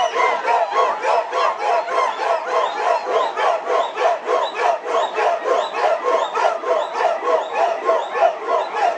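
Large crowd chanting in unison, with many voices giving short, rising shouts in a fast, even rhythm. It is a traditional Papuan highland group war-dance chant.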